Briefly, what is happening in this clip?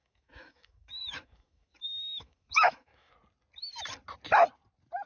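Canine barking.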